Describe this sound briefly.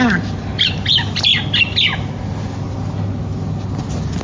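Cat chattering at a bird through a window glass.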